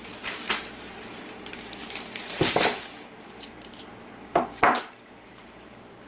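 A few short knocks and clatters against a quiet room background: two small ones just under half a second in, a longer clatter near the middle, and the two loudest, sharp and close together, near the end.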